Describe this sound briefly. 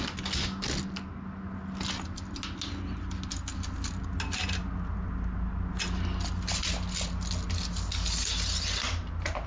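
Handling sounds of an aluminum door-threshold bumper and a tape measure: scattered clicks, taps and scrapes of metal on the stone threshold, over a steady low hum.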